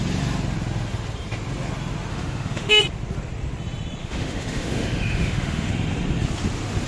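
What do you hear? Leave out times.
Busy street traffic heard from a moving vehicle: a steady rumble of engines and road noise.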